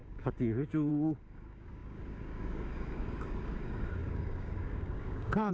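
Motorcycle engine running steadily under way, with road and wind noise on the microphone. Short bits of the rider's speech come about the first second and again near the end.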